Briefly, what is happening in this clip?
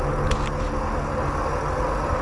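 Steady rumbling of a vehicle riding through a concrete storm-drain tunnel.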